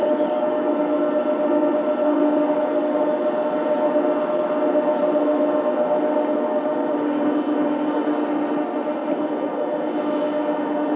Wind Power Plants Recordings in Coppenbrügge.
ZOOM H4n PRO Recorder
Shotgun Microphone